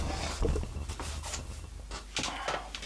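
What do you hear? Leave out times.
A person sitting down on a wooden chair.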